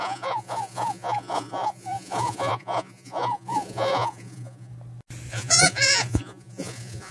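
Hamster squeaking: a quick run of short chirping squeaks, about three a second, through the first four seconds. After a pause come two longer, wavering, higher squeals about six seconds in.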